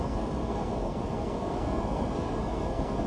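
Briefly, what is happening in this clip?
Steady in-flight drone of airflow and engines heard inside an aerial-refuelling tanker's boom operator station, with a thin steady whine over it.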